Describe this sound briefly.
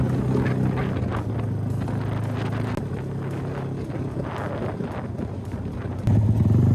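Small underbone motorcycle's engine running while riding, heard from the rider's seat.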